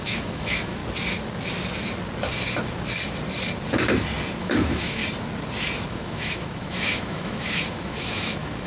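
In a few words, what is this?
knife scraping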